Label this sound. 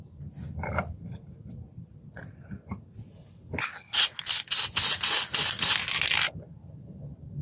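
spray paint can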